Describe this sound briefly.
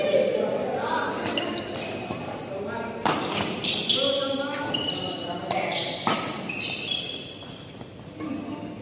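Badminton rally: sharp racket strikes on the shuttlecock, shoes squeaking on the court floor, and players' voices.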